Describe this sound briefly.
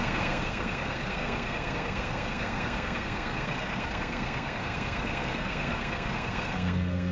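Heavy vehicle engine running steadily.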